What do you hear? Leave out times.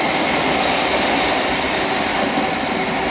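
Container freight train passing close by at speed, its wheels clicking over rail joints in a quick repeating rhythm.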